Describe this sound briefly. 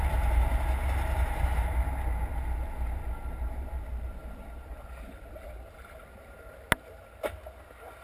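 Muffled underwater water noise heard through a GoPro's waterproof housing.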